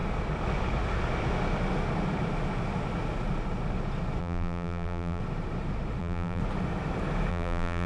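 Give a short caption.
Car driving along a road: a steady low rumble of engine and road noise that swells and eases a little as it goes.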